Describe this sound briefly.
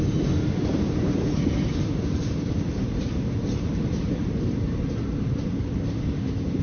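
Passenger train coaches running along the track, heard from the side of a moving coach: a steady wheel-on-rail rumble with faint recurring rail-joint clicks and a low hum that sinks slightly in pitch.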